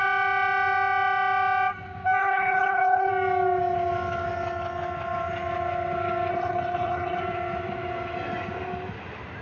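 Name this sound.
train horn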